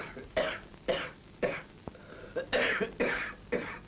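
An elderly man's repeated harsh coughing, about two coughs a second with a short pause midway: the coughing fit of a frail, ailing old man.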